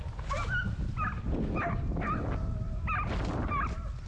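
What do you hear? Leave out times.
Deer-hunting hounds baying, a run of drawn-out, wavering howls mixed with short yips, over a steady rumble of wind on the microphone.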